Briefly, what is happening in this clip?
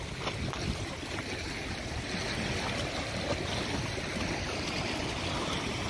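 Small waves lapping and washing against the rocks of a stone breakwater, with wind rumbling on the microphone.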